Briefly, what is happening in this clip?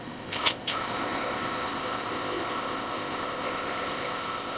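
Homemade vacuum-tube Tesla coil arcing into potting soil in a jar: rapid crackling snaps of the discharge over a steady electrical hum.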